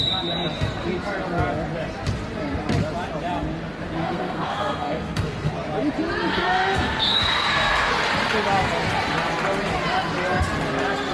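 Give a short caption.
Gym crowd chatter and calls during a volleyball match.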